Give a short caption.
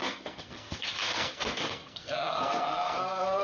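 Cardboard shipping box torn open by hand: tape and cardboard ripping and crackling in a series of sharp tears.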